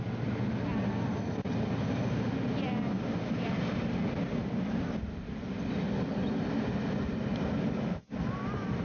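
A Class 67 diesel-electric locomotive working hard up a steep bank, a steady low engine drone under load. The sound cuts out for an instant about eight seconds in.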